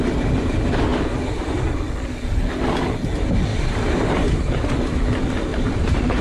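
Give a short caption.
Mountain bike ridden fast down a dirt trail.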